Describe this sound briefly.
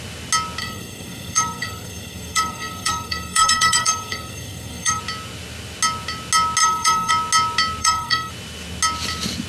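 A measuring spoon clinking again and again against a dye bottle's rim as dye powder is tapped off into the premix solution. Each tap rings briefly, and the taps come in quick clusters with short pauses between.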